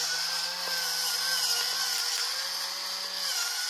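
Electric pepper mill running as it grinds black pepper onto raw pork chops: a steady small-motor whine over a gritty grinding hiss. The pitch drops a little about three and a half seconds in.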